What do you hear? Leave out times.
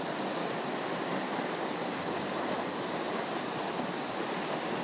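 The Varovitets waterfall: thin streams of water falling over a mossy limestone cliff onto rocks and into a pool, giving a steady rushing splash.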